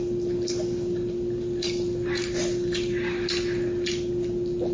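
Mouth sounds of someone chewing a mouthful of hamburger: a handful of short, wet smacks and clicks, the loudest about three and a half seconds in, over a steady low hum.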